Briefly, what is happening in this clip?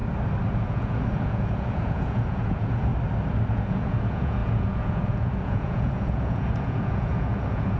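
Diesel engine of a push boat running steadily as it pushes barges upriver, a continuous low drone with a few faint steady tones above it.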